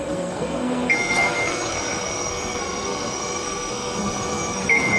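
Overhead crane hoist lifting a large fuselage section, its electric drive giving a steady high whine made of several tones over a machinery hum, with a couple of sharp knocks near the end.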